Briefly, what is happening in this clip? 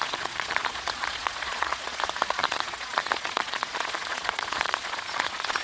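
Steady rain falling, a dense even pattering of drops.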